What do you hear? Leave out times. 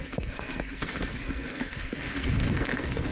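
Commencal Meta Trail 29 mountain bike descending a rocky trail: constant clatter and rattle of tyres, chain and frame over stones, with many sharp knocks from rocks and drops.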